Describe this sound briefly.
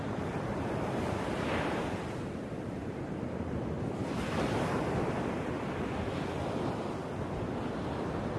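Ocean waves: a steady rushing wash that swells and falls back several times.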